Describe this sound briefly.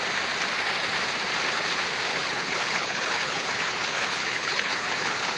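Sand-and-water slurry gushing from a dredge pump's discharge pipe and splashing into a muddy pond: a steady rushing, pattering splash.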